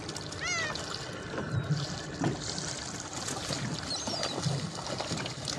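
A gull calling briefly about a second in, a quick string of rising-and-falling mewing notes, with a fainter call near the middle, over water lapping and splashing at the boat.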